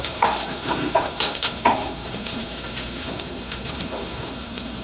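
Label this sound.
frying pan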